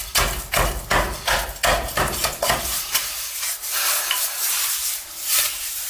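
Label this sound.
stone chopping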